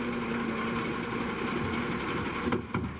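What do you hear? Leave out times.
2007 Acco side-loading garbage truck collecting wheelie bins.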